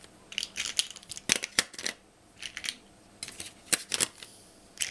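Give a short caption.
Plastic hexagonal mosaic pieces clicking and rattling as they are handled and pressed onto a peg board, in several short bursts of clicks with pauses between them.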